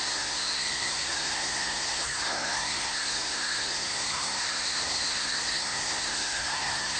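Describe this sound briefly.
FPV drone's brushless motors and propellers whining, the pitch wobbling up and down with the throttle and dropping sharply and springing back several times.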